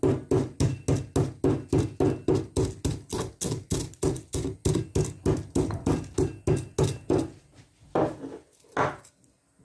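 Stone mortar and pestle pounding dried whole spices (star anise, cloves, alligator pepper): a steady run of sharp strikes, about three to four a second, then two slower strikes near the end.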